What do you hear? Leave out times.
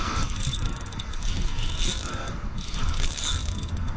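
Spinning reel being cranked on a lure retrieve.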